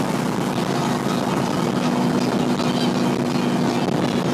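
V8 engine running at a steady cruise, a constant low drone mixed with tyre and wind noise, heard from inside the vehicle at motorway speed.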